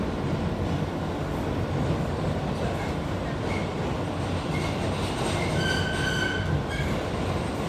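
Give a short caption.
New York City Subway R train heard from inside the car while running between stations: a steady, loud rumble of wheels on the track.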